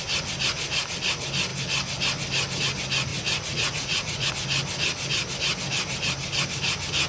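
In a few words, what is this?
wood scraping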